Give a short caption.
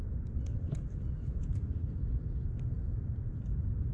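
Steady low rumble.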